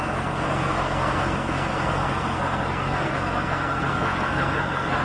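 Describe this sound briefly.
School bus engine idling steadily, just after being started.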